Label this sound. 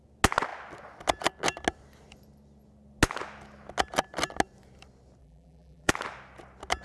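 rifle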